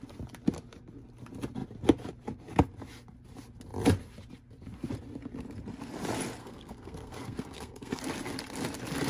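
A LEGO set's cardboard box being opened by hand: a few sharp snaps and tears as the perforated tabs and flaps are broken open, then from about halfway through the crinkling and rustling of the plastic parts bags as they are handled and pulled out.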